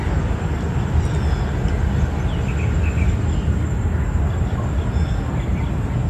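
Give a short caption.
Outdoor evening ambience: scattered short bird chirps and calls over a steady low rumble, with a faint steady high insect hum.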